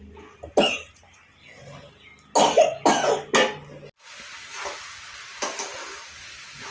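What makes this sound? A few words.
frying pasta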